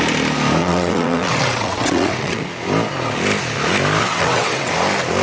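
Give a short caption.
Yamaha WR450F's single-cylinder four-stroke engine revving up and down over and over as the dirt bike is ridden hard off-road, with a few sharp clicks.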